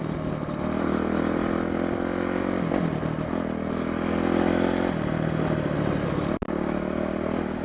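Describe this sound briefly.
Dirt bike engine running under the rider, revving up and down over and over, its pitch rising and falling with throttle and gear changes as it climbs and descends the trail.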